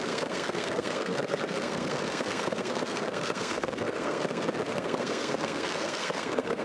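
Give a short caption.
Large fireworks display: aerial shells and rising comets going off in a dense, continuous barrage of bangs.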